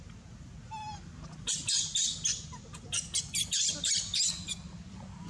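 Baby macaque screaming in rapid, high-pitched shrieks, several a second: a short bout about two seconds in and a longer one from about three seconds to nearly five.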